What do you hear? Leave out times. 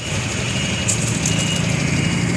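Motorcycle engine idling steadily.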